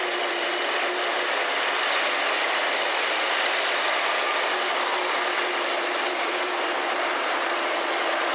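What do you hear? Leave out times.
Jet airliner engines running on the apron: a steady rushing noise with a faint whine.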